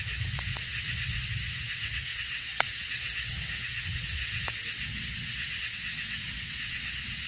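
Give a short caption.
Steady high-pitched chorus of night insects.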